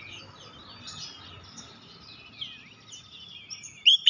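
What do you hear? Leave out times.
Oriental magpie-robin singing.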